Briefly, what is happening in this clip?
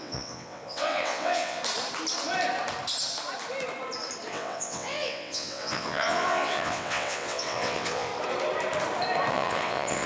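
Basketball game sounds in a gym: a basketball being dribbled on the hardwood floor, with players and spectators calling out, all echoing in the large hall.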